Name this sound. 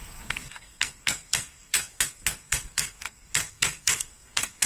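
bamboo cutting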